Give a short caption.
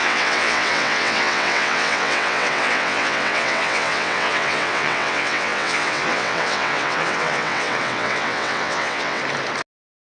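A church congregation applauding: a low, quiet stretch with faint clicks.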